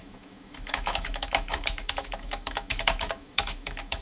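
Typing on a computer keyboard: a quick run of key clicks starting about a second in, over a low steady hum.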